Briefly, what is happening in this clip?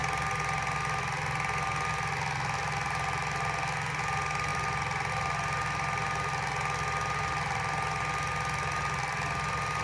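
Super 8 film projector running: a steady mechanical whirr with a thin whine that wavers slightly in pitch.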